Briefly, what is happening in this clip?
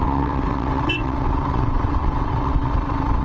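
Motorcycle engine running steadily under the rider as it climbs a narrow uphill road, its pitch rising and easing with the throttle.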